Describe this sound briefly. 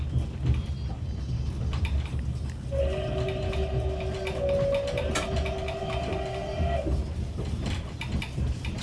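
Passenger carriage rolling along the track, heard from inside: a steady rumble with the clicking of wheels over rail joints.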